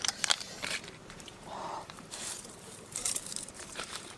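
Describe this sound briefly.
Cooked river snail shells clicking and clattering against one another as they are handled and heaped on a banana leaf, with light crinkling of the leaf.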